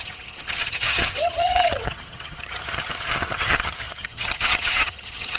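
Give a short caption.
Heavy waterfall spray pelting a GoPro camera up close: a dense, crackling patter of water.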